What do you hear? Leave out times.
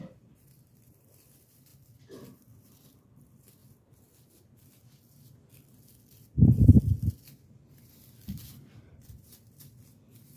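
Plastic branches of an artificial Christmas tree rustling faintly as they are handled.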